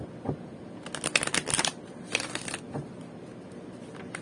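Oracle cards being shuffled by hand: quick rustling clicks of cards slapping together, in a dense burst about a second in, another around two and a half seconds, and a few light taps near the end.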